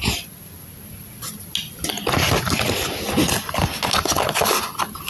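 Paper and cardboard packaging being handled, rustling and crinkling irregularly, starting about two seconds in after a near-quiet start with a single click.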